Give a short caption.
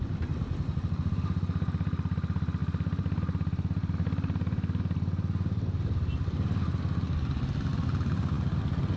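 Motorcycle engine running steadily as the bike is ridden, a low throb heard from the rider's own machine.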